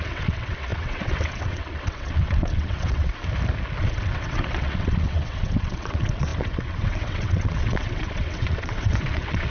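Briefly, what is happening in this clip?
Wind buffeting the microphone and tyres rolling over a dirt and gravel trail on a fast bicycle ride, with scattered clicks and rattles from the bike.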